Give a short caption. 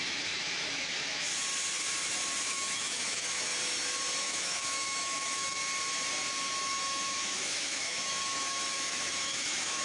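Double-bladed circular sawmill sawing a spruce log: the spinning saw blades give a steady whine under a loud hiss.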